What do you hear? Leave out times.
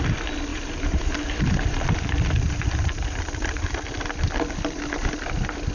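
Mountain bike rolling along a dirt singletrack trail: tyre noise with scattered knocks and rattles from the bike over bumps.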